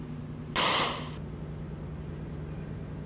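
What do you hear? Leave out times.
Rifle shots fired inside a boat's cabin during a boarding drill, each with a short ringing echo.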